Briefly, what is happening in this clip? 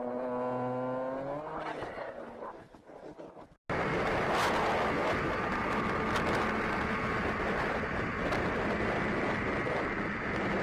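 Motorcycle ride recorded on a rider-mounted camera, in several cut-together clips.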